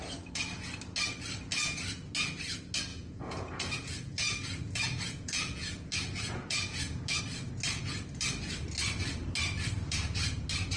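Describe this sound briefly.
Steel parts of a copper-tube flaring tool clinking and clicking as the flaring bar is tightened and the yoke is fitted and turned.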